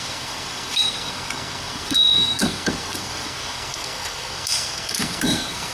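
Metal clinks and knocks as a Snap-on C-frame ball joint press and its receiving cup are worked into place around a lower ball joint. The knocks come one at a time throughout, and a couple of them leave a short high ring.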